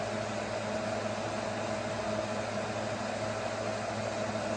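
Steady low hum with a faint hiss underneath: room tone with an appliance or electrical hum.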